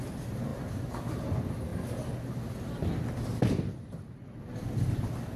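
Steady rumble of a bowling alley; a bowling ball thuds onto the lane a little over halfway through and rolls away with a low rumble.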